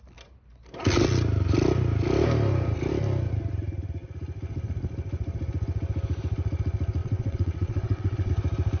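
A Honda CT70's small single-cylinder four-stroke engine starts suddenly about half a second in, after a few light clicks. It runs fast at first, settles into an even idle, and is revved again near the end.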